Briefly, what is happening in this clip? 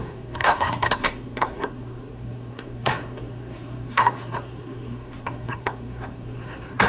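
Irregular clicks and clacks of small hard plastic parts being handled: the Crayola Crayon Carver's letter templates being moved and set in place. There are a dozen or so separate clicks.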